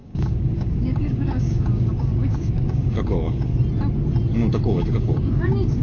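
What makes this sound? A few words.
car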